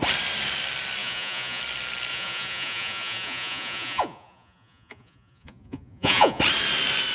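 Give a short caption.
Cordless electric ratchet with an extension undoing two 12 mm intake-manifold bolts.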